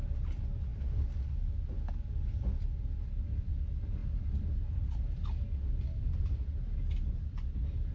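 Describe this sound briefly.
Steady low rumble of a moving passenger train heard from inside the carriage, with scattered faint clicks from the running gear.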